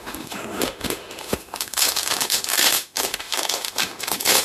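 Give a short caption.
Foil booster pack of Pokémon trading cards being torn open by hand.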